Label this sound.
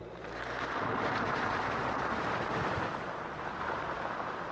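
car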